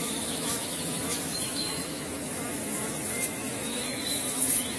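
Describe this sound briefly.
Steady buzzing of a honeybee colony in an opened hive, its frames densely covered with bees.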